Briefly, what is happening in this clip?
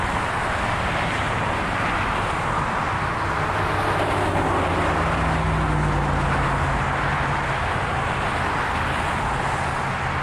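Steady rush of freeway traffic passing close by on southbound Interstate 15, tyre and road noise without a break.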